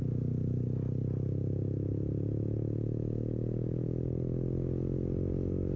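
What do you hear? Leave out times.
Yamaha MT-15's single-cylinder engine running through an Akrapovic exhaust while riding. The exhaust note is steady, breaking and dipping briefly a few times before picking up again.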